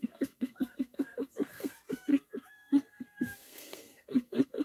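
A person laughing in a long run of short, quick bursts, about four or five a second, breaking off briefly about three and a half seconds in.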